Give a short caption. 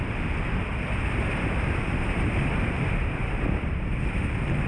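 Whitewater rapids of a mountain river rushing loudly around a kayak, picked up by a camera just above the surface, with splashes and wind buffeting the microphone.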